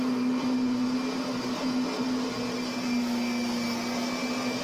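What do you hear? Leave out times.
Vacuum cleaner running continuously as its floor head is pushed over carpet: a loud, steady motor hum over a rush of airflow, its pitch wavering slightly with the strokes.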